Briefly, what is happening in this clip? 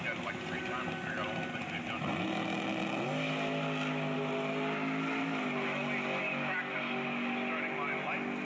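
Vehicle engines running.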